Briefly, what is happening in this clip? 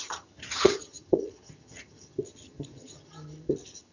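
Marker pen writing on a whiteboard: the tip taps the board sharply several times as each stroke starts, with faint scratchy rubbing of the felt tip between strokes.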